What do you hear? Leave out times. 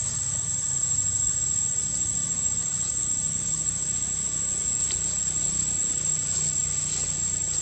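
Insects in the trees keep up a steady high-pitched drone, over a low rumble.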